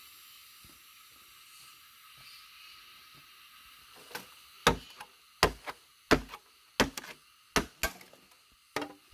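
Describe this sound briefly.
A billhook chopping bamboo.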